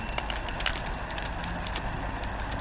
dvorjane, drava river - power line, metal bell, stones, river
Starše, Slovenia, 9 August 2015